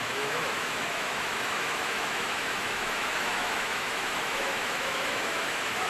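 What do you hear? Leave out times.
Steady rushing background noise of the hall.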